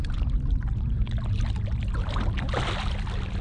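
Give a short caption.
Water splashing and sloshing beside an inflatable boat as a hooked wels catfish thrashes at the surface while being landed by hand, over a heavy low rumble.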